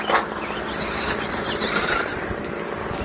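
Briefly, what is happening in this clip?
Axial Wraith radio-controlled rock crawler driving over dry dirt and gravel, with a steady hum underneath.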